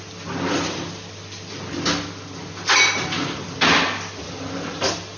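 Metal spoon knocking against a bowl and a frying pan as batter is spooned into hot oil: several sharp knocks, the loudest about three seconds in, over a low steady hum.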